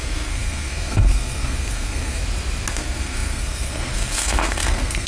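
Scattered light clicks at a computer desk: a soft thump about a second in, a quick pair of clicks near the middle, and a few more toward the end, over faint room hiss.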